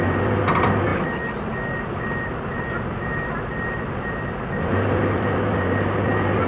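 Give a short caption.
Reversing alarm on heavy machinery sounding a steady run of short, single-pitch beeps over a diesel engine that grows louder in spells.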